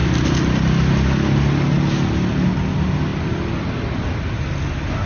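Low, steady engine rumble of a motor vehicle, easing a little over the first couple of seconds.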